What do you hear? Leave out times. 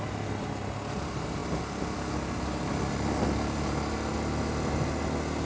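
Dirt bike's engine running at low speed in traffic, heard from the rider's position, its pitch shifting a few times as the throttle changes.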